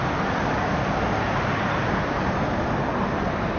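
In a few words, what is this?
tram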